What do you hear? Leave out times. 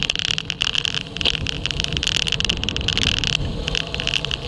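Road bike descending at speed, filmed from a camera mounted on the bike.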